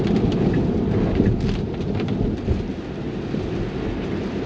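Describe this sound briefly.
Cabin noise of an electric Tesla driving in the rain: a steady low rumble of tyres on the wet road.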